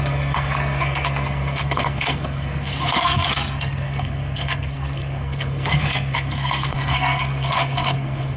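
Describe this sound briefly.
Metal cookware and utensils being handled.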